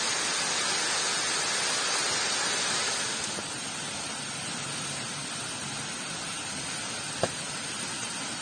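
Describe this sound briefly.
Steady hiss of falling water, rain and waterfall spray.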